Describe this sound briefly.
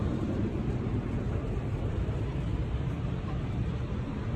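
Steady low rumble and hiss of a car heard from inside the cabin as it drives off, slowly getting quieter.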